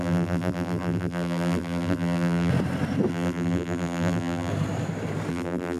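Engine of an off-road 4x4 running steadily at an even pitch, changing character near the end.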